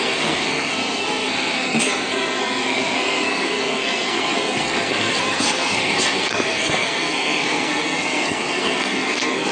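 A steady mechanical hum with a low steady tone, broken by a few short sharp clicks, the loudest about six and a half seconds in.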